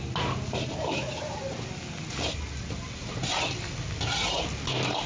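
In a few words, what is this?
wok and ladle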